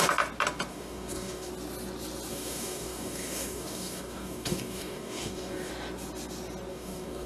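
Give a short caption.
Kitchen utensil handling: a plastic cookie stamp, a spatula and a baking tray clicking and tapping on a countertop.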